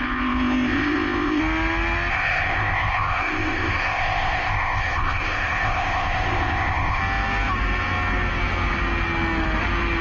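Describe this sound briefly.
2016 BMW S1000RR's 999 cc inline-four engine pulling at track speed, heard from on board over low wind rush. Its pitch holds and dips through the corners.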